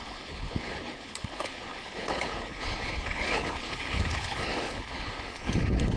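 Downhill mountain bike rolling fast over a dry dirt and loose-rock trail, with wind buffeting the action camera's microphone. A few sharp clicks and rattles come from the bike, and a louder rumble swells about five and a half seconds in.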